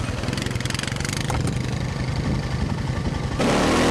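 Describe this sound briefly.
ATV engine running hard at speed, its revs rising and falling, with heavy wind noise on a helmet-mounted microphone.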